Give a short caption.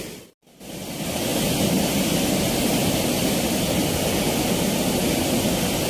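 Water rushing steadily out through the open sluice gates of a river weir, a continuous even rush of falling water.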